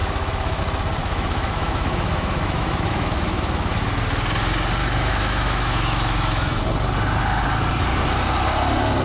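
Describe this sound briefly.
Royal Enfield Himalayan's 411 cc single-cylinder engine running steadily as the motorcycle rides through city traffic, heard through a chest-mounted action camera's built-in microphone along with road noise.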